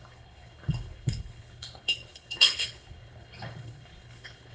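Drinking broth straight from a bowl: faint gulps and handling of the bowl, with a couple of soft knocks about a second in, a short hiss just past the middle and light clinks of the bowl.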